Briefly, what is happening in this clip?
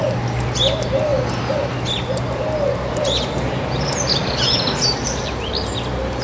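Small birds chirping and twittering, many short high notes, over a steady low outdoor rumble.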